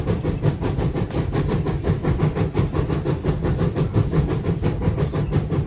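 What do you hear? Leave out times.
Steam locomotive from 1906 running along the line, heard up close from on board: a rapid, even beat of strokes over a steady rumble.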